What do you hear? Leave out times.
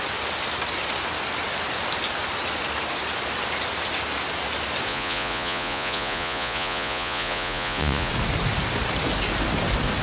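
Steady, heavy rain hiss.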